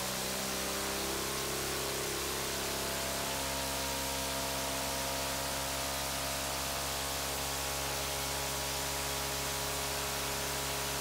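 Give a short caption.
Briggs & Stratton single-cylinder engine with a see-through head, running at full throttle on nitromethane with a loud, steady note.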